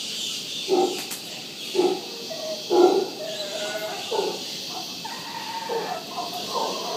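Mantled howler monkeys calling: a series of short calls roughly a second apart, with more calls overlapping near the end.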